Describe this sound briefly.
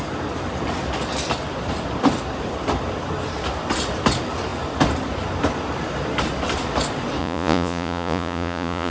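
Narrow-gauge railway coach running along the track, heard from on board: a steady low rumble with frequent sharp clicks and knocks from the wheels and the coach.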